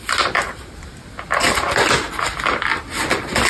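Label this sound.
banknotes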